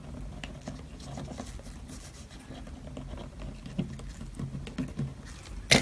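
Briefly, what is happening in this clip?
Small scrapes and taps of alcohol-ink painting on paper over a steady low room hum.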